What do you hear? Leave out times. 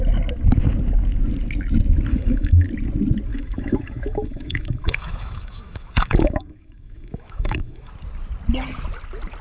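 Water sloshing and gurgling around an action camera held at and under the surface, with a muffled underwater rumble.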